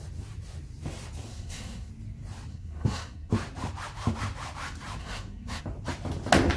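Paper towel rubbed and dabbed against watercolour paper in a series of irregular short scuffing strokes, with one louder stroke near the end. The towel is lifting still-damp white paint off the painting.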